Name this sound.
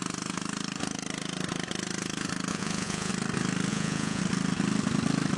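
lawn mower engine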